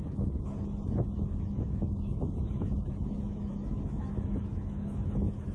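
A boat's engine running with a steady hum while the boat moves through the water, with wind buffeting the microphone.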